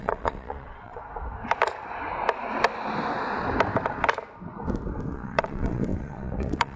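Wind buffeting the microphone of a helmet-mounted camera during a bicycle ride, a steady low rumble, with scattered sharp clicks and rattles from the ride. A hiss swells in the middle and fades again.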